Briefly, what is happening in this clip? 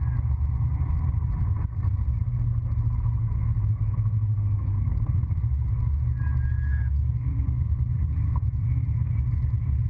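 Super late model race car's V8 engine running steadily at low revs as the car rolls slowly off the track into the pits, heard from inside the cockpit as a constant deep rumble with no revving.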